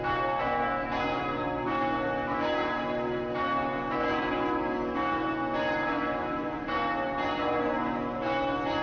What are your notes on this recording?
Zoom H4N Recorder. It is the parish church of the oldest parish in North America, and the first church in North America to be elevated to the rank of minor basilica by Pope Pius IX in 1874. It is designated a World Heritage church.